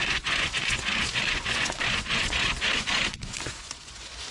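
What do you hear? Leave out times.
Hand (pocket) chainsaw strung in a bent-stick bow frame, sawing back and forth through a branch: fast, regular rasping strokes as the chain's teeth cut into the wood.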